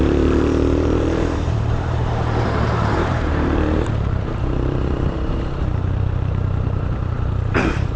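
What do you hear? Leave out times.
Motorcycle engine accelerating through the gears: its pitch climbs steadily, drops sharply at three upshifts, and climbs again after each. Two brief sharp ticks are heard during the run.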